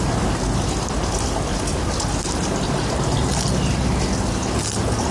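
Tortoise biting and crunching a lettuce leaf: faint, irregular crisp clicks over a steady background hiss and low hum.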